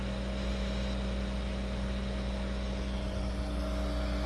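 Steady electrical hum with several steady tones from an idle Creality CR-6 SE 3D printer whose print has finished, with no motor movement.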